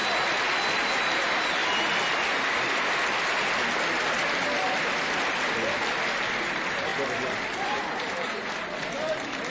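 Concert audience applauding, with scattered voices calling out. The applause fades a little over the last couple of seconds.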